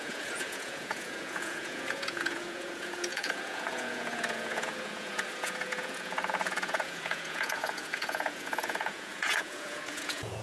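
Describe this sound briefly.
Rapid metallic tapping: a small steel tool rapping the metal sprue pin standing in a rammed sand mould, to loosen the pin before it is drawn.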